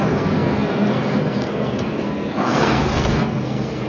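Stock car V8 engine noise, low and steady, as the race runs slowly under caution, with a brief louder rush of noise about three seconds in.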